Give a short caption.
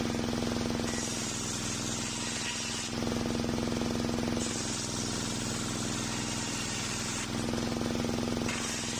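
Homemade engine-driven circular sawmill running with its large circular blade sawing old waru wood into boards. A steady low machine hum runs throughout.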